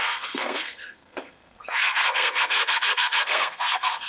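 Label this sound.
knife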